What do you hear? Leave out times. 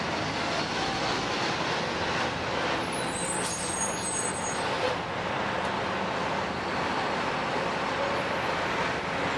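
Steady din of heavy vehicle engines and road traffic, with a fire truck's diesel engine running.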